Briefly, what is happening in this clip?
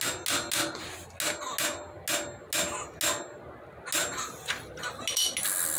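Ratchet wrench turning a cassette lockring tool, clicking in short irregular runs as the lock ring on a Shimano bicycle cassette is tightened.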